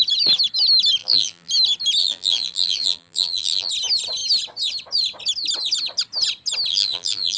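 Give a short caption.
A flock of young chicks peeping nonstop: many high-pitched cheeps overlapping in a dense, unbroken chorus.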